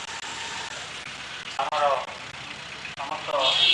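A man speaking short phrases into a handheld microphone, about two seconds in and again near the end, over a steady low background rumble.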